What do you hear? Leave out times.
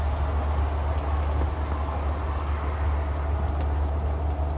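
A car driving on the road: a steady low rumble of engine and tyre noise, with a few faint ticks.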